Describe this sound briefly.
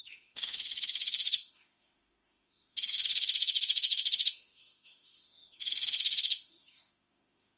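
Prenjak lumut bird-lure recording.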